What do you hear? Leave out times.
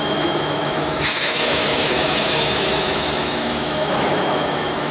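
Aluminium profile CNC milling machine running as its axes travel back to the home position, with a steady hum of motors and drives.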